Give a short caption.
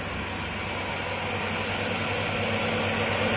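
Diesel engine of an approaching Isuzu cargo truck, running steadily and growing louder as it draws near, over tyre and road noise.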